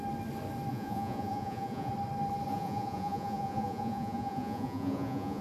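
SMRT C651 metro train pulling away from the platform, its Siemens GTO-VVVF traction equipment giving a steady high whine over the rumble of the train. Near the end a lower motor tone rises in pitch as the train picks up speed.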